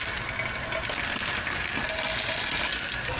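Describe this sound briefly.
Beaten egg sizzling in a hot non-stick frying pan, with wooden chopsticks clicking now and then against the pan.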